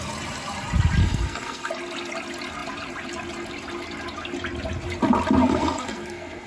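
Kohler San Raphael one-piece toilet flushing: water rushes from the tank and swirls down the bowl while the tank refills, with a louder burst about five seconds in. It is a test flush of newly fitted Wolverine Brass flush and fill valves.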